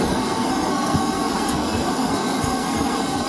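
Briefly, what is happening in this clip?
Steady rushing background noise of outdoor camp cooking.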